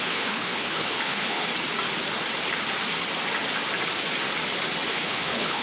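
Steady rush of water from a small cascade pouring into the otter pool.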